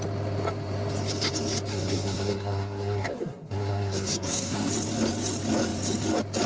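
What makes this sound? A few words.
wood rasping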